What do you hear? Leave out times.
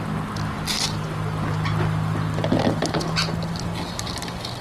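Dry chicken-feed pellets spooned into a plastic funnel and rattling down into a plastic water bottle: scattered clusters of small dry clicks and patters.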